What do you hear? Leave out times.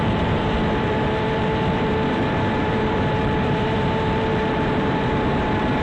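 Brushless electric motor and propeller of an XK DHC-2 (A600) RC plane, heard from a keychain camera mounted on the airframe.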